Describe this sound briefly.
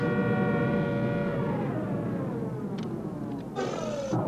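Film soundtrack of a nuclear attack.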